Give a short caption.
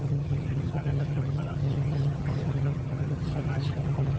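Steady low engine drone of boats on the harbour water, mixed with wind on the microphone and faint distant voices.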